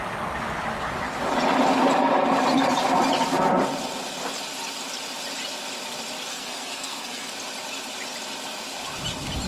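Heavy rain falling steadily. About a second in, a louder rushing sound with a faint whine in it swells for about two seconds and ends sharply. From there on the rain is an even hiss.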